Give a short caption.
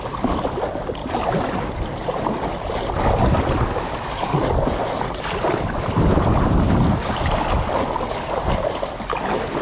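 A sit-on-top kayak being paddled on open sea: paddle strokes and water splashing and slapping against the hull, with wind buffeting the microphone in gusts.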